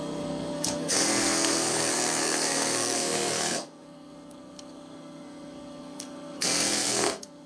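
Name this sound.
air chisel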